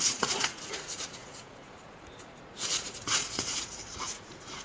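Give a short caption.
Irregular crunching, pattering footsteps on icy, crusted snow, in two spells with a short lull between them.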